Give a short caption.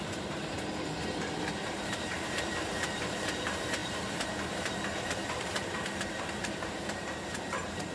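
Roll-to-sheet separator machine running: a steady mechanical hum with a fast, even clicking clatter as the printed sheets are fed through and stacked.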